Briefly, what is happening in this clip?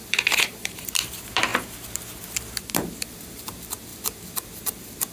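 Small plastic makeup containers being handled and opened.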